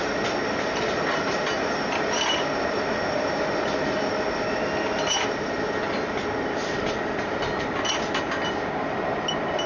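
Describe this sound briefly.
Steady whine and hum of machinery running, with several thin steady tones.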